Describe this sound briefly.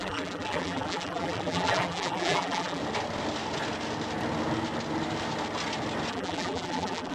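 John Deere 650 compact tractor's small three-cylinder diesel running hard at open throttle, driving a bush hog rotary cutter through dense overgrowth.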